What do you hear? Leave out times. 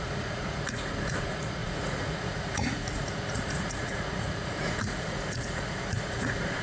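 Lock pick working the pins of a brass euro-profile cylinder: light metallic clicks, about seven scattered irregularly, three of them louder, over a faint hiss.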